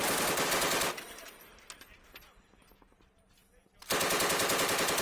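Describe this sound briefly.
Belt-fed machine gun firing long bursts of rapid automatic fire, broken by short pauses.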